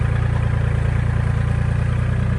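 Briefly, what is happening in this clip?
Kubota L2501 compact tractor's three-cylinder diesel engine running steadily while the front loader pushes brush and dirt.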